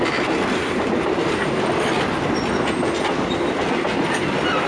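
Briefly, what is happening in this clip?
Heritage passenger coaches rolling past close by, their wheels clicking over the rail joints amid a steady rumble of running gear.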